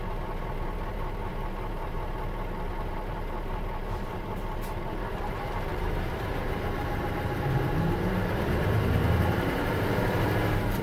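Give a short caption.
Mitsubishi Fuso Aero Bus KL-MS86MP coach's diesel engine running steadily at a low, even note.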